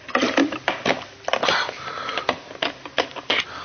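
Plastic water bottle crackling and clicking in the hands as it is drunk from and handled: about a dozen sharp, irregular clicks.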